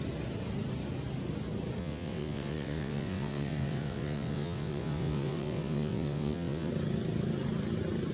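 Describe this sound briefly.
Steady low rumble of motor traffic, unbroken, with a continuous high hiss over it.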